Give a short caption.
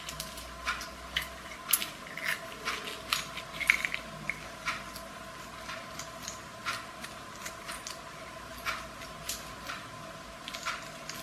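Tiny screws being undone with a precision screwdriver and the small plastic parts of a clockwork toy's piston assembly handled and set down on a tabletop.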